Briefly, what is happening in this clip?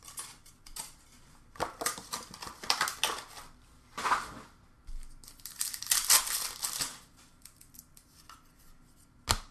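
A paper-and-foil trading-card pack being torn open by hand, its wrapper rustling and crinkling in several stretches, with a few sharp taps in between.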